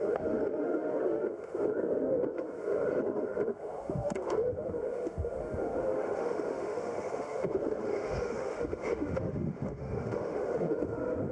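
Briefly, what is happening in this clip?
Muffled, steady rushing and gurgling of water heard underwater through a camera housing, with swimmers' fins churning bubbles.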